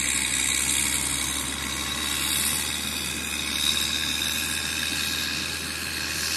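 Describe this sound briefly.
Caterpillar 120K motor grader's diesel engine running steadily as the grader pushes soil into a trench with its blade.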